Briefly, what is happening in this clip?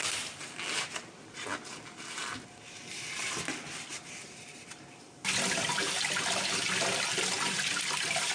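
Plastic wrap crinkling as a supermarket tray of octopus is unwrapped.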